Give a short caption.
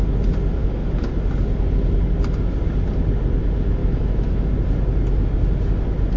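Steady low rumble of a car's cabin in slow traffic.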